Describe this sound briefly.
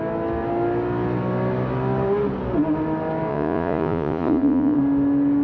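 Modified Porsche 997 GT3 RS Mk2's naturally aspirated flat-six, heard from inside the cabin at full throttle on track. The engine pitch climbs hard through the gears with sudden drops at each upshift, and it falls away with quick throttle blips on the downshifts under braking.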